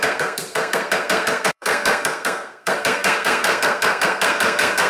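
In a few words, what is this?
hammer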